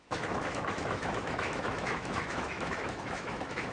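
Audience applause, starting suddenly about a third of a second in and going on steadily.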